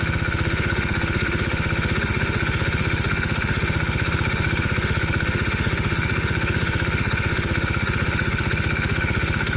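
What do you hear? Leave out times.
Steady riding noise from an e-bike on the move: a broad rushing of wind and tyres under a constant motor hum.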